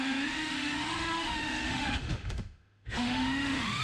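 FPV quadcopter's brushless motors and propellers whining, the pitch rising and falling with throttle. A little over two seconds in, the throttle is chopped and the whine drops away for about half a second, then the motors spin back up.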